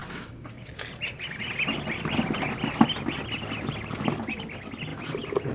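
A brood of young ducklings, two to three weeks old, peeping in a dense overlapping chorus as they crowd onto freshly put-down fermented feed, starting about half a second in, with a few sharp taps of bills pecking at the feed.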